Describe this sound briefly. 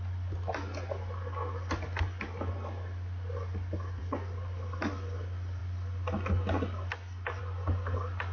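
Computer keyboard typing: scattered, irregular key clicks, a few at a time with pauses between, over a steady low hum.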